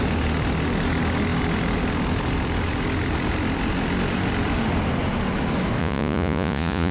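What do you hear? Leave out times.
Briggs & Stratton four-stroke single-cylinder racing kart engines at full race pace, heard onboard. The engine note rises and falls through the corners, and the engines of other karts run close by.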